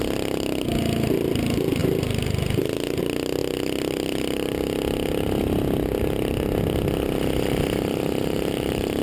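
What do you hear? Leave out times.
Small dirt bike engine running at high revs, heard from the rider's helmet camera with steady wind rush over the microphone. The engine note holds steady and changes briefly a few times.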